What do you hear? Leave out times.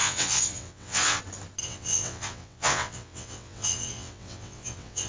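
Loose wire swing-top bottle cap bails and fittings jangling against each other and a plastic tray as they are picked through.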